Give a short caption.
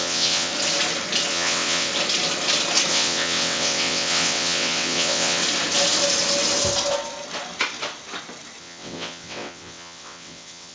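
Grouper steaks sizzling on an indoor smokeless electric grill.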